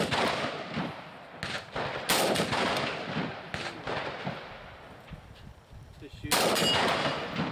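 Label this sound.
rifle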